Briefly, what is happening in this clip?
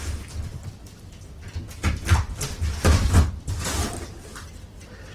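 A cardboard shipping box being cut and torn open: packing tape slit and ripped off, and flaps pulled apart, in an irregular run of short rips, scrapes and rustles with a few dull knocks as the box is handled.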